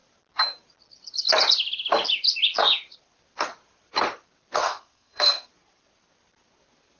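Hand axe chopping into a wooden board, about nine sharp strokes at a pace of one every half second or so, stopping about five and a half seconds in. A small bird sings a quick run of high notes during the early strokes.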